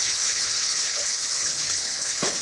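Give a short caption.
Freshly ground wet masala paste sizzling in hot oil in an aluminium kadhai, a steady hiss that eases slightly as it goes.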